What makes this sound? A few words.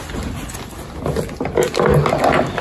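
plastic toy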